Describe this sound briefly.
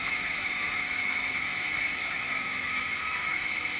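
Amphibious truck under way afloat: its engine runs at a steady, unchanging drone, mixed with water rushing along the hull.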